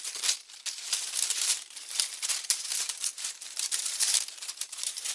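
Small pine sticks scratching and rubbing against each other: a dense, irregular run of dry scratches and crackles, with short pauses about a half and one and a half seconds in.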